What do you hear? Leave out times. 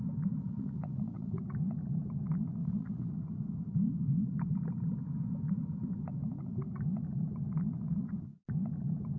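A steady low rumble of bubbling water with faint ticks, as in a fish tank.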